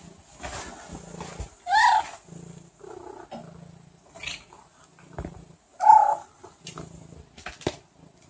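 Tabby cat meowing to beg: two loud meows about one and a half and five and a half seconds in, with a few softer short mews between, over a low pulsing purr.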